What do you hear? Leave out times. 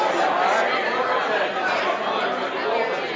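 Many people talking at once in a large hall, a steady chatter of overlapping conversations with no single voice standing out.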